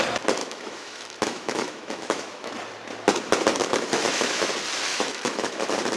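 Fireworks going off: a dense crackle of small pops with a few louder bangs among them.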